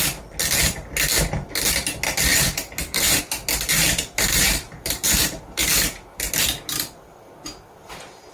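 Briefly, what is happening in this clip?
Hand screwdriver driving screws to fix an aluminium gantry plate to a CNC router frame.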